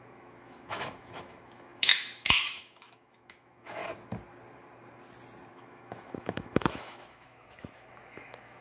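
A 473 ml can of Mountain Dew Purple Thunder being opened by its pull tab: a sharp crack about two seconds in, followed at once by a short hiss of carbonation escaping. Light clicks and knocks from handling come before and after.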